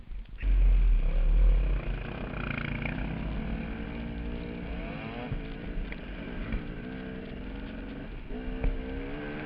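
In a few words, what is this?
motorcycle engine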